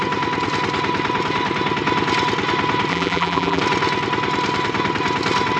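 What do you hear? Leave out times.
Kubota RT-series single-cylinder diesel engine on a two-wheel walking tractor, running steadily at road speed while pulling a cart, with a fast, even chugging beat and a steady high whine running through it.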